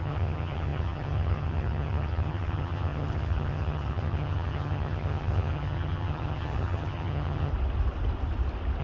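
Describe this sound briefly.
Water of a small stream flowing, a steady rushing with a constant low rumble underneath.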